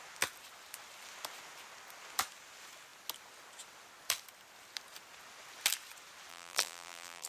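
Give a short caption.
Wood being chopped.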